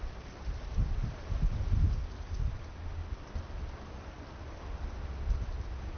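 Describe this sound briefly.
Heavy rain pouring down onto pavement and lawn in a steady hiss.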